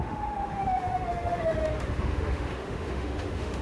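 A single siren wail, about two seconds long, sliding slowly down in pitch before it stops, over a steady low rumble from the moving vehicle.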